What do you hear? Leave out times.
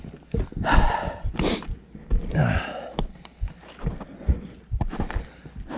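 Footsteps on a mountain slope, crunching and snapping over dry pine needles, twigs and snow.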